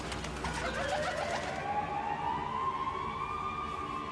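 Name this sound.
pigeon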